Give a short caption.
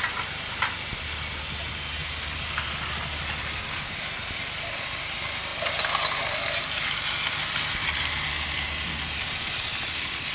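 Battery-powered toy train running along plastic track.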